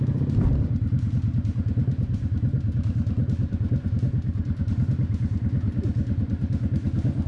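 Motorcycle engine running with a steady, low pulsing beat as the bike is ridden, with a loud thump about half a second in.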